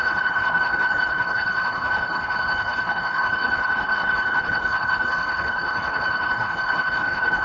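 The ESU LokSound decoder in a ScaleTrains model of a CSX SD40-3 plays the locomotive's EMD 16-645 diesel idling through the model's small speaker. It is a steady drone with a constant high whine running through it.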